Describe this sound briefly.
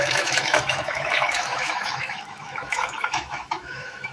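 Cooled brine poured in a stream into a cut-off plastic bottle, splashing as it fills.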